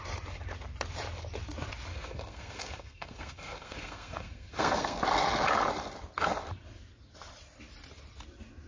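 Small plastic clicks and knocks as a toy dump truck's wheels are handled and pushed onto its axles. A louder scraping rustle takes over for a second or two about four and a half seconds in, ending in a sharp click.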